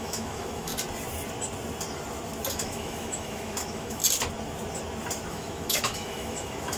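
Fly press with a drawing die pressing a hot layered steel billet: a handful of sharp metallic clicks and knocks at irregular intervals, over a steady low rumble.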